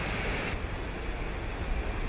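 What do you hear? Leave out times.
Campaspe River in flood rushing over Turpins Falls and through rapids: a steady, loud roar of water.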